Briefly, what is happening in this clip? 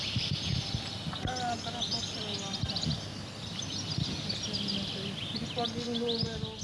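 Many birds singing together in woodland, a steady chorus of high chirps and twitters, with a few soft low knocks.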